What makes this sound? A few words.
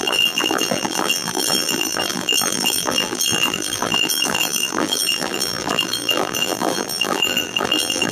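bell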